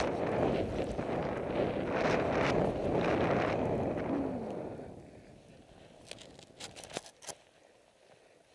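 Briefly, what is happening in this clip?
Skiing through powder in the trees.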